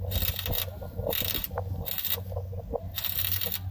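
Electric arc welding on the steel header of a combine harvester: the arc crackles and sizzles in short spells of about half a second, struck and broken four times, as in tack welding. A steady low hum runs underneath.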